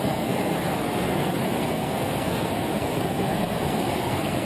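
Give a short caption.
Steady, loud rushing noise of a plane in flight: airflow and engine blended into one even roar with no distinct engine note.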